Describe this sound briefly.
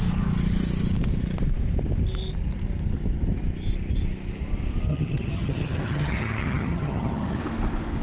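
Road traffic going by, with engines running and several vehicles passing in turn. Uneven rumble of wind on the microphone underneath.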